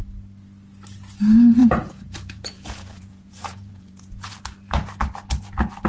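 A run of quick, sharp clicks and taps from hands handling slime and small objects on a tabletop, over a steady low electrical hum. A brief vocal sound about one and a half seconds in is the loudest thing.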